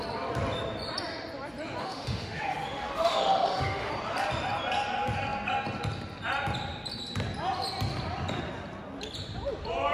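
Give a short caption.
Basketball game in a reverberant gym: a ball bouncing on the hardwood floor amid the echoing voices of players and spectators.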